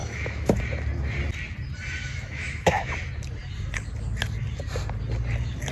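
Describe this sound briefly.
Close-up chewing of raw vegetables: wet mouth clicks and crisp crunches.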